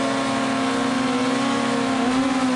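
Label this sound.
motorcycle engine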